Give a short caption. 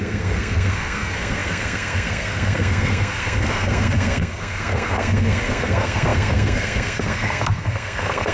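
Aerial firework shells bursting: four sharp bangs.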